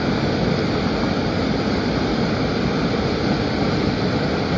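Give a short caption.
Steady rushing noise of wind buffeting the microphone over fast-flowing floodwater.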